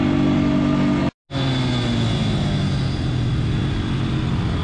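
Quad bike engine running steadily. The sound drops out for a moment about one and a half seconds in, then the engine carries on at a lower pitch.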